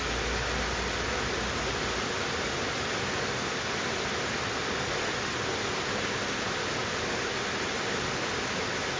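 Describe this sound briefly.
A mountain river rushing steadily.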